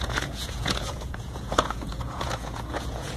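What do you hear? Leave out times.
Handling noise from a phone's microphone rubbing against clothing.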